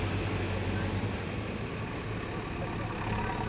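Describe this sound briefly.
JCB 3DX backhoe loader's diesel engine running steadily as the front loader scoops and lifts soil.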